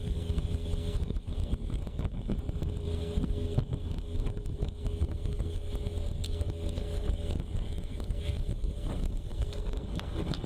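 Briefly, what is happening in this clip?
Outboard motor of an aluminium river skiff running steadily at speed, with wind buffeting the microphone.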